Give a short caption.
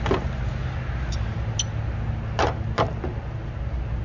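Light metallic clicks and clinks, about seven scattered through, from a spark plug and hand tools being handled, over a steady low hum.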